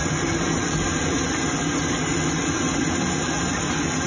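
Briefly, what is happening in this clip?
Kitchen faucet running, the water splashing into a stainless steel sink and over a leather handbag being rinsed.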